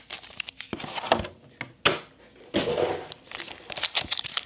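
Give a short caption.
Foil Pokémon TCG booster packs crinkling as they are lifted out of a plastic tray and shuffled in the hands, a dense run of sharp crackles and rustles.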